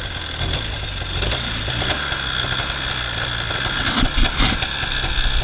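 Snowmobile engine idling steadily. A few knocks sound a little past the middle.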